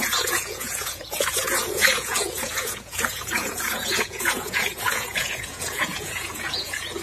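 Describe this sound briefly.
Milk squirting by hand from a cow's teats into a steel pail: a quick, steady rhythm of short squirts.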